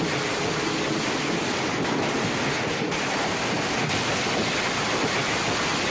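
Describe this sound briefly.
Ground fireworks, spark fountains and firecrackers, burning on the ground with a loud, dense, continuous hissing crackle.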